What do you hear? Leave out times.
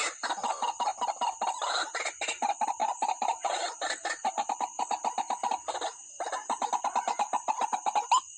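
White-breasted waterhen calling.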